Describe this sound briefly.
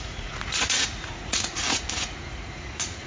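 Steel pipes knocking and clinking against a scrap-steel frame as they are handled.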